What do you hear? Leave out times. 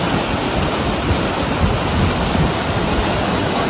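Continuous rushing of the pumped water sheet on a surf-simulator wave ride, pouring over the padded ramp and breaking into white foam around the bodyboards.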